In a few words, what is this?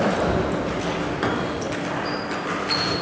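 table tennis ball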